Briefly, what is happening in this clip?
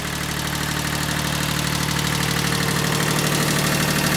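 Mitsubishi MT1601D compact tractor's diesel engine idling steadily.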